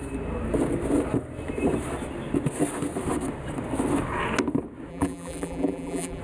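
Handling noise: irregular rustling and small clicks as knit sneakers and their tissue paper are moved about in cardboard shoe boxes, with one sharp click about two-thirds of the way in.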